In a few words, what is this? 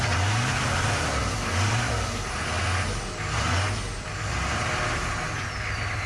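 diesel engine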